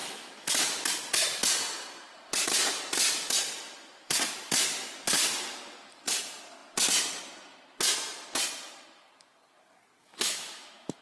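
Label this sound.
fireworks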